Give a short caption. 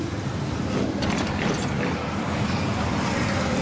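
Steady low engine rumble heard from inside the cab of a 1955 Chevrolet while it is being driven.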